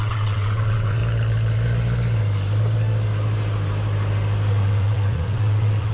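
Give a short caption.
V8 sports car exhaust running loud at low revs, a steady low drone.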